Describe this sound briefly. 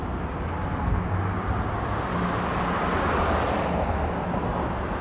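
Downtown street traffic.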